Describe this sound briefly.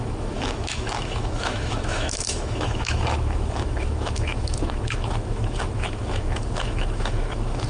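Close-miked eating: wet chewing and crisp crunching of silkworm-pupa salad with fresh raw leaves and herbs, with a few sharper crunches.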